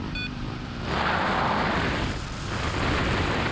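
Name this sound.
wind noise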